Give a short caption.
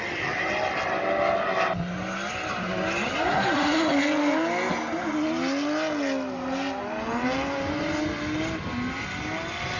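Drift cars sliding in tandem: engines revving hard, their pitch rising and falling again and again as the throttle is worked, over tyre squeal.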